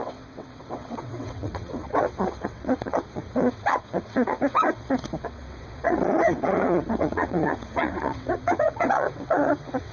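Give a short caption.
19-day-old Shar Pei puppies giving a rapid string of short cries.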